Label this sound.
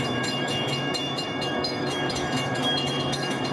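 crossing bell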